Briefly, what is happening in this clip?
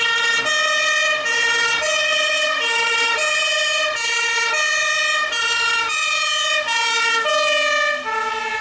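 German two-tone Martinshorn sirens of fire engines on an emergency run, alternating high and low notes.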